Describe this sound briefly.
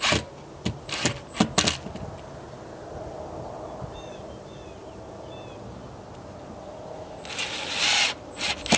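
Cordless drill driving screws into wooden siding.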